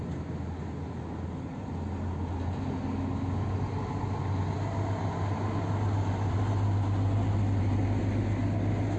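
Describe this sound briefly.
Nissan Diesel container truck driving past.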